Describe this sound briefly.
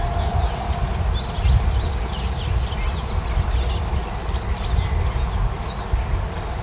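Small songbirds chirping and twittering in short, high calls over a low rumble.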